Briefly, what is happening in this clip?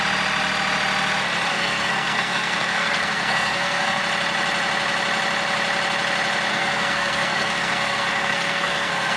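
Kioti CK3510 compact tractor's diesel engine running steadily.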